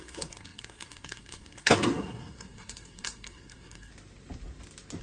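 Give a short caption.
Fried rice sizzling and crackling in a carbon-steel wok.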